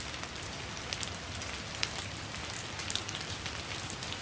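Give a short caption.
Steady rain falling on leaves: an even hiss dotted with many sharp drop ticks, with louder single drops scattered throughout.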